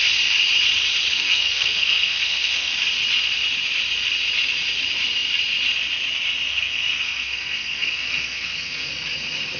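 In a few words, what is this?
model train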